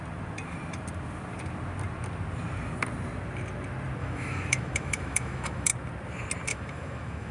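Light clicks and taps from a hand working at a thermostat housing and its plastic electrical connector: one click about three seconds in, then a quick cluster of clicks a little later, over a steady low rumble.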